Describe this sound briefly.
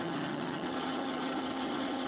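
TEANDE 1800 W electric pressure washer running under load, its motor and pump giving a steady hum under the hiss of the high-pressure water spray.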